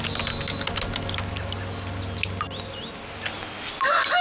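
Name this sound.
rooster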